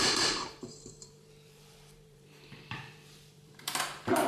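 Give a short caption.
Planetary stand mixer with a whisk attachment: scattered clicks and knocks.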